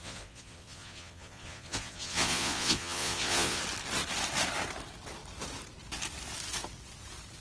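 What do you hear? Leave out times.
Fresh-cut leafy branches rustling and crinkling as they are handled and piled on the ground.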